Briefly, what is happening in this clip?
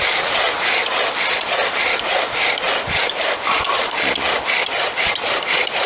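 Bow drill for friction fire-lighting.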